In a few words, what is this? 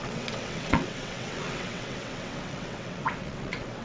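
factory machinery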